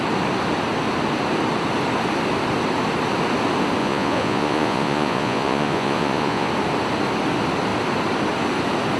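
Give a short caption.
Steady rushing of swollen river water and surf at a river bar, an even wash of water noise that holds without a break.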